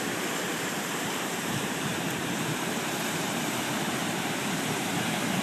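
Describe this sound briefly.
Ocean surf washing steadily.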